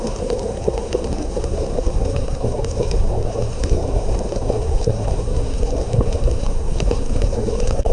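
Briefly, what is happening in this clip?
Underwater ambience heard through a camera's waterproof housing.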